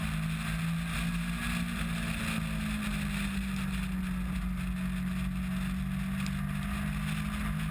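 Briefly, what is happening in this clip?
Caterham R300 Superlight's four-cylinder engine at race pace, heard from the car, its note rising and falling with the throttle and gear changes.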